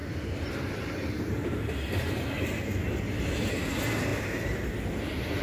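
Double-stack intermodal well cars of a BNSF freight train rolling past on the rails: a steady rumble of wheels on track with a hiss of wheel noise above it.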